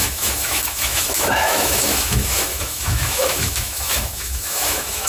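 Puppies eating from a bowl and shuffling about in straw bedding: soft rustling and small clicks, with a sharper click about one and a half seconds in.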